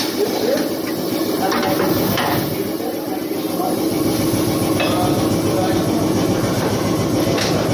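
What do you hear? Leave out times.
Metal clanks and knocks as a tire is worked off a steel wheel on a tire-changer machine.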